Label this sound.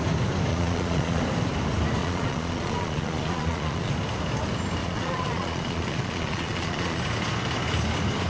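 traffic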